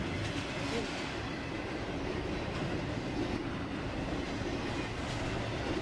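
Double-stack container well cars of a freight intermodal train rolling past close by, their steel wheels running steadily on the rails.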